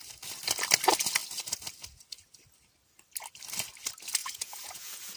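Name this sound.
bird bathing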